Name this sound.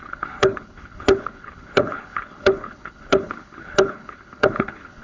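wood striking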